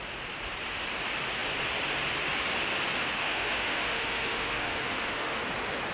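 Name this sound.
river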